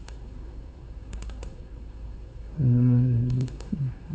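Computer mouse clicks in quick double-clicks, three times, as folders are opened. About three seconds in, a low hummed 'mmm' is held for about a second.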